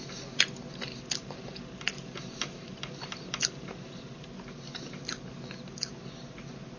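Close-miked chewing of a Frosted Strawberry Milkshake Pop-Tart, with irregular crisp crunches and mouth clicks, the sharpest about half a second in.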